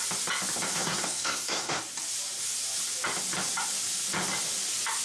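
Sliced green peppers and onions sizzling in a frying pan, turned with metal tongs that scrape and click against the pan again and again.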